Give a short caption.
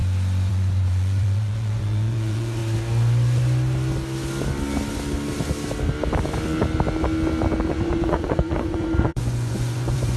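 Small motorboat's engine running steadily under way.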